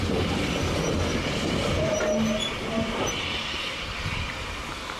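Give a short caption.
Heritage train coaches running slowly over the rails, the wheels clacking and rumbling with scattered clicks over joints, easing off as the train slows.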